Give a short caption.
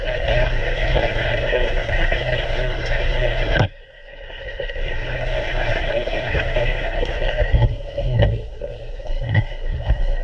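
Muffled underwater sound of a pool: a steady rush of churning water and bubbles from freestyle swimmers kicking and stroking past, with a few sharp knocks.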